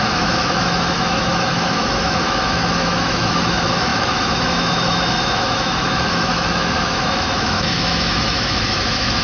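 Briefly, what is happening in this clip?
Steady jet airliner engine noise.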